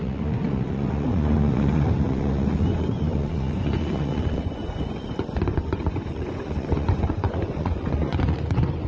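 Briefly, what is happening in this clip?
New Year's Eve fireworks going off without a break: a dense rumble of booms with many sharp bangs and crackles scattered throughout, and people's voices among them.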